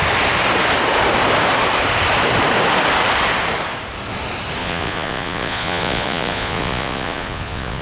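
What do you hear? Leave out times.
Lake Superior waves washing onto a sandy beach, with wind.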